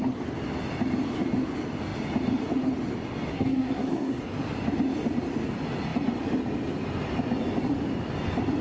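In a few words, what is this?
freight train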